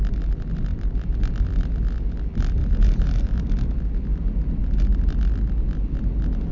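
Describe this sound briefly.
An old car driving, heard from inside the cabin: a steady low rumble of engine and road noise with wind buffeting the microphone in rapid crackles.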